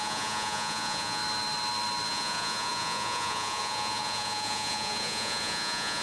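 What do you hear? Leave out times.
5-axis CNC machine running a cut: a steady machining hiss with a high spindle whine made of several fixed tones.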